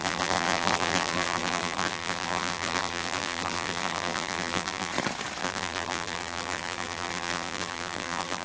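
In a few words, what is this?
rain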